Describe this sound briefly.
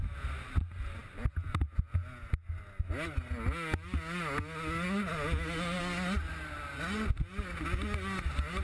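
Yamaha YZ125 two-stroke single-cylinder engine revving up and down over and over as the bike is ridden hard, pitch climbing through each gear and dropping briefly when the throttle is shut. Wind buffets the helmet camera's microphone throughout.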